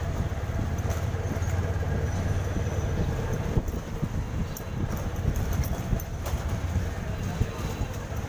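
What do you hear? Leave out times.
Street ambience in a narrow lane of cycle rickshaws and motorcycles: background voices and passing traffic over a steady low rumble.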